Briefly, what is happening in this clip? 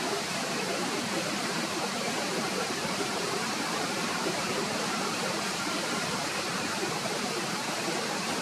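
Steady rush of flowing water, an even hiss that does not change. A few faint, short high chirps sound barely above it.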